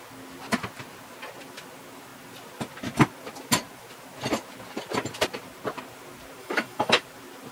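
Sparse light clacks and knocks of wooden and plastic items being handled and lifted off a wooden wall rack, about ten small taps spread through, the loudest a little past halfway in.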